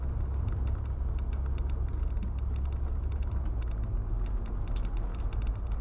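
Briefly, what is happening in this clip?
Volkswagen Saveiro pickup on the move, heard from inside the cab.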